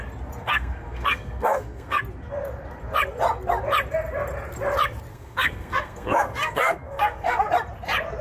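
A group of dogs barking and yipping, many short, sharp barks overlapping irregularly, several a second, thickest near the end.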